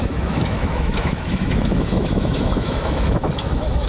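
Open-top off-road jeep engine running as it drives along a dirt track, with wind rumbling on the microphone.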